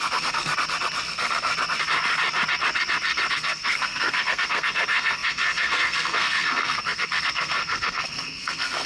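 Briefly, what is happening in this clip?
Foaming cleaner being sprayed onto a motorcycle engine's aluminium cases and scrubbed by hand.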